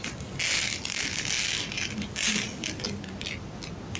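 Crinkling rustles in several bursts, strongest just under a second in and again about two and a half seconds in: a plastic sheet and a rhinestone-covered collar strip being handled by hand.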